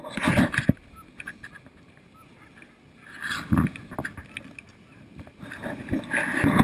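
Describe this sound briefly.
Dog sled runners scraping and hissing over snow in several uneven rushing bursts as the sled is pulled by the husky team, with quieter stretches between.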